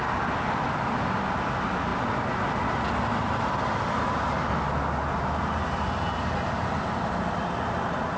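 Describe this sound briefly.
Light road traffic: a steady wash of tyre and engine noise from passing cars.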